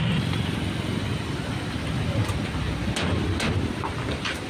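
Road traffic running slowly, with two sharp metallic clanks about three seconds in and a few fainter knocks after: loose steel checker plates laid over an unfinished bridge deck knocking under weight.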